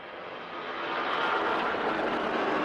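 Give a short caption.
Jet airliner's engines passing close.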